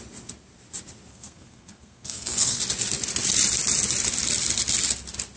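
Bird's-nest tinder bundle of dry leaves, nearly silent at first apart from a few faint ticks, then crackling and crinkling densely from about two seconds in as it catches.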